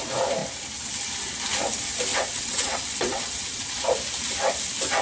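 Egg fried rice sizzling in a nonstick pan as a wooden spatula stirs and scrapes it. Short scraping strokes come about every half second over a steady sizzle.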